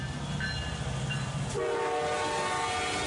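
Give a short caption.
Union Pacific SD70ACe freight locomotive sounding its air horn for a grade crossing.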